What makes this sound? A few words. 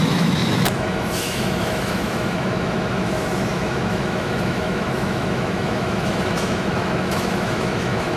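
vehicle engine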